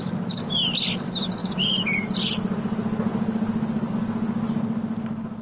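A car engine runs with a steady hum while a small bird chirps a quick run of about a dozen short notes in the first half. The sound fades out at the end.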